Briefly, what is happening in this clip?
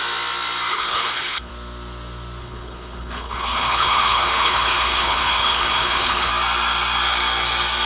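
Bench grinder running with a steady motor hum while a steel chisel is pressed against the grinding wheel in repeated passes, grinding away its beveled sides to form a fishtail. The grinding noise starts and stops with each pass.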